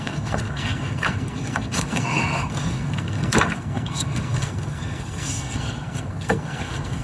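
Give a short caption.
Plastic air intake duct and airbox being worked loose by hand and lifted out of an engine bay: scattered rustling and scraping with a few sharp clicks or knocks.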